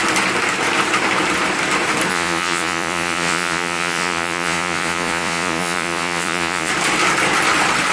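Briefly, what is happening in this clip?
Steady summer rain falling on trees and bushes: an even hiss of many drops, speckled with close drip ticks.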